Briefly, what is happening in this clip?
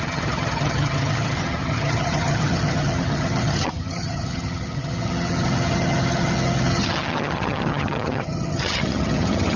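Mitsubishi PS120 marine diesel engine running on a test stand as the throttle is raised, its speed changing several times.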